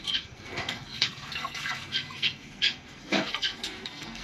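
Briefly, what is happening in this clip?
Tap water running and splashing into a steel sink basin as a glazed clay dish is rinsed under it.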